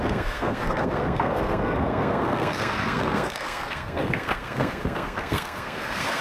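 Wind buffeting the microphone as a hockey player skates at speed, with ice-skate blades scraping and carving the ice in irregular strides.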